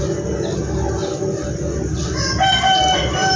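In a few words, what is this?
rooster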